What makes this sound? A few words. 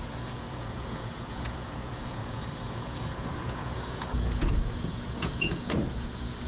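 car hatch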